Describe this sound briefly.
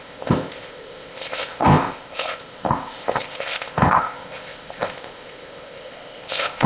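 Pages of a thick hardcover comic book being turned quickly by hand: irregular paper snaps and rustles.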